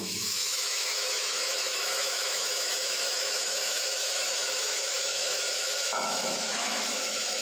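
Chana sizzling in hot oil in a pan as it fries: a loud, steady hiss that starts abruptly as the chana goes in.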